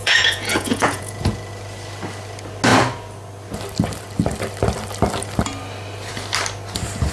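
A spoon and spatula stirring wet pizza dough in a stainless steel bowl: irregular scrapes and light taps of utensils against the metal, with one louder knock about two and a half seconds in.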